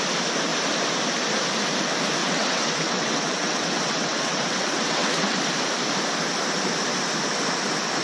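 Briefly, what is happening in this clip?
Steady rush of a fast-flowing, rocky mountain river.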